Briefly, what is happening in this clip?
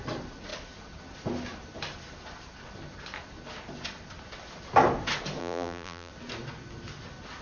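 Sheets of paper rustling and being shuffled on a desk.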